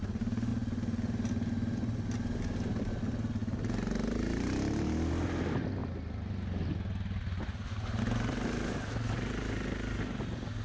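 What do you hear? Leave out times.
Suzuki KingQuad 700 ATV's single-cylinder engine running under way.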